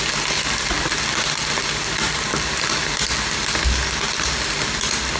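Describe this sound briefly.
Beaten eggs sizzling in a frying pan as they are stirred and scrambled with a wooden spatula.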